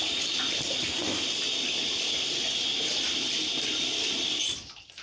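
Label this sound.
running water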